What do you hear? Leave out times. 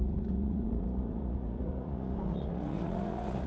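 Dodge Charger Scat Pack's 6.4-litre HEMI V8 accelerating, heard from inside the cabin.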